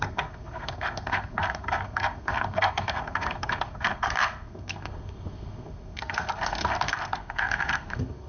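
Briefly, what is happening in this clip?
Allen (hex) key working a screw loose in a hoverboard's metal frame, with small metal parts handled.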